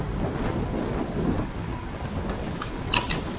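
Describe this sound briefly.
Wind buffeting the microphone of a bike-mounted action camera while riding: a loud, steady low rumble.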